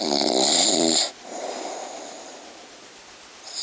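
A sleeping man snoring loudly: one rattling snore on the in-breath lasting about a second, a softer breath out after it, and the next snore starting near the end.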